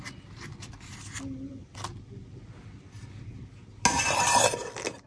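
Handling of a lunchbox as it is packed: small taps and clicks, then about a second of loud crinkly, clattering noise as the lid goes on, and a short loud burst right at the end.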